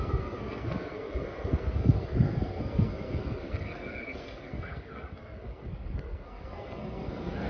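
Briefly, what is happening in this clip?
Outdoor wind on the microphone and the wash of surf from the bay below, swelling and easing.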